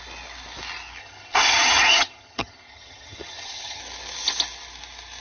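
Homemade 80-metre regenerative receiver playing band noise through an amplifier: a steady hiss with a faint high whistle wavering up and down. A loud burst of static comes about a second in, a sharp click just after it, and a couple of fainter clicks past the middle.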